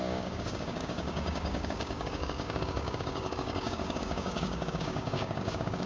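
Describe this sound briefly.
An engine running over a continuous noisy rumble.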